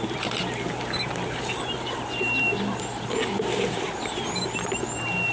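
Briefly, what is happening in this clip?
Lions feeding on a buffalo carcass: scattered crunches and cracks of bone and tearing flesh as they chew. Small birds chirp in the background over a steady low hum.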